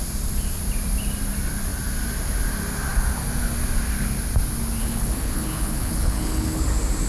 Guishan Station, Yilan County - Outside the station
Outside the station, Birdsong, Very hot weather, Traffic Sound